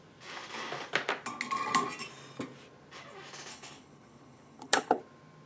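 Cables and plastic connectors clattering and clicking as they are handled and plugged into the front sockets of a Hakko 470 desoldering station. Two sharp clicks about four and a half seconds in, followed by a faint steady tone.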